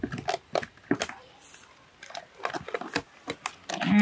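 Irregular light clicks and knocks as lids and sticks are fitted onto filled kuchi ice (popsicle) cups. A brief low call near the end is the loudest sound.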